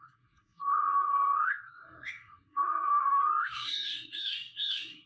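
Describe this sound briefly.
Indian ringneck parakeet whistling.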